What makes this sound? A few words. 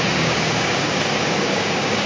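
light aircraft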